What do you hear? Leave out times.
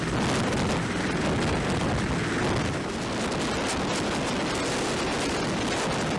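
Rotor noise and downwash of a V-22 Osprey tiltrotor hovering overhead: a steady, dense rushing noise with a rough low rumble.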